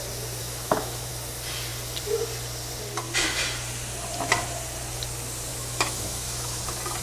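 Meat sizzling on a tabletop barbecue grill over a steady low hum, with several sharp clicks of metal tongs and scissors against the grill plate and dishes.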